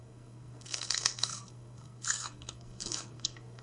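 A raw celery stalk bitten and chewed: crisp crunches in a few clusters, the first about a second in, then again after two and three seconds.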